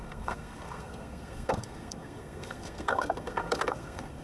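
Knocks and clicks from a fish and a plastic lip gripper being handled on a plastic kayak: one sharp knock about one and a half seconds in, then two quick clusters of clicks a little after two and a half and three and a half seconds in.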